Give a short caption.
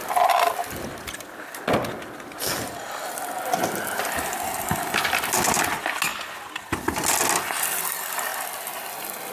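Stunt scooter wheels rolling and rattling over asphalt and ramps, with about ten sharp clacks and bangs from the deck and wheels striking the ground on tricks and landings.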